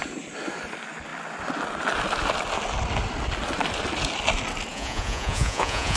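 Mountain bike riding along a dry dirt trail: wind rumbling on the camera's microphone over tyre noise and small rattles from the bike, with a sharper knock near the end.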